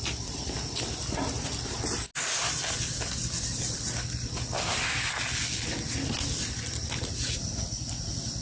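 Scattered soft crunches and taps of footsteps and a bamboo dibble stick jabbing planting holes in dry, burned ground, over a steady faint hiss.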